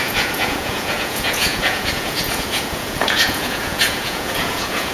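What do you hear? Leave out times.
An adult American Akita and a puppy play-wrestling on a rug: a dog panting, with irregular soft scuffles, rustles and small clicks as they roll and paw at each other.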